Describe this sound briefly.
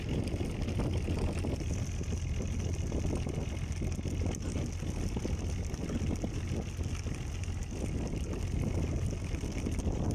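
A fishing boat's engine running steadily with a low hum. Several swells of rushing noise come and go over it.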